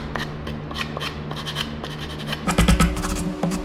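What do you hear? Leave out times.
Sandpaper rubbed by hand along the edges of freshly cut wooden strips, smoothing the coarse sawn edges.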